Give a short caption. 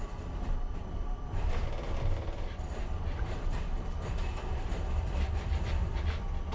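Škoda 03T Anitra tram running along the track with a steady low rumble. Its traction motors whine, rising in pitch and later falling away.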